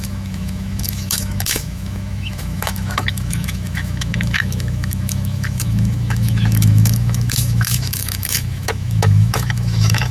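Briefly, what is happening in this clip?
Eggs being cracked one after another over a split green bamboo tube: sharp, irregular clicks and taps of eggshell against bamboo and shells breaking, over a low steady hum.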